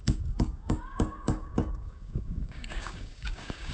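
Hammering: seven quick, even strikes, about three a second, that stop about two seconds in, driving large-headed screws through artificial turf to pin it to the ground. Faint scuffing follows.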